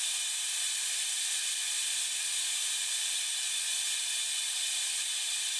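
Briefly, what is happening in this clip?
Compressed-air-powered Mighty Vac vacuum brake bleeder hissing steadily as it draws brake fluid out through the rear caliper's bleeder into its canister.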